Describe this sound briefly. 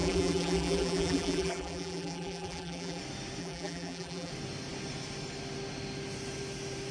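Woodworking machinery of a solid wood composite door production line running: a steady machine hum, whine and hiss.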